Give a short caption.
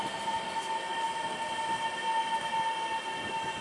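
Taiwan Railway EMU700 electric commuter train slowing to a stop at a platform, its running noise carrying a steady high-pitched squeal.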